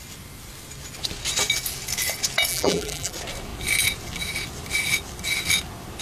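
Hand work on an antique teapot: two sharp knocks a quarter-second apart, then a run of short, even rubbing strokes, each with a faint squeak, about one every half second.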